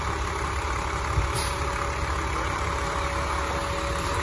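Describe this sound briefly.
Fire truck's diesel engine running steadily at idle.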